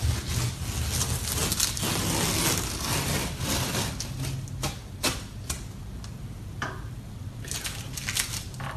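Yellow masking tape being peeled off a painted wall, with faint crackling and tearing as the strip comes away and a few sharp clicks around the middle.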